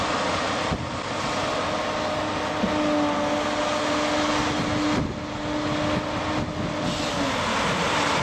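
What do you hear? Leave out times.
Tipper truck's engine running with its hydraulic pump whining steadily as it raises the tipping trailer body.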